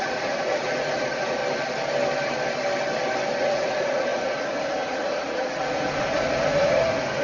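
Cooling fans of Huawei 1288H V5 1U rack servers running steadily: an even rush of air with several steady whining tones on top.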